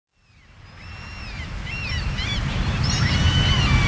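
Gulls calling faintly, short gliding cries over a low steady rumble, fading in from silence and growing louder toward the end.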